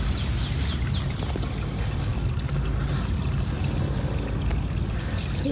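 Shallow spring-fed stream trickling faintly, with a few light ticks.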